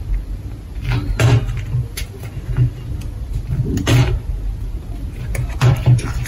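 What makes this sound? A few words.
tongs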